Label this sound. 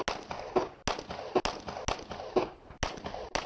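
gunshot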